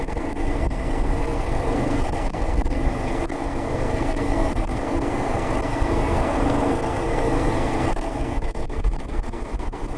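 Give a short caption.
Kawasaki KLR 650's single-cylinder engine running as the motorcycle is ridden.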